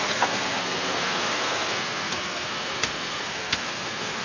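Heavy summer downpour: rain pouring down as a steady hiss, with a few sharp ticks scattered over it.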